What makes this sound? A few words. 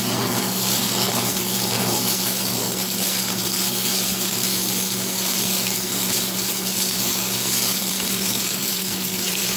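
chop saw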